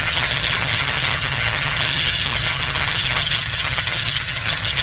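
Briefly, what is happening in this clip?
Loud, steady rush of freefall wind buffeting the camera's microphone, a deep rumble under a hiss.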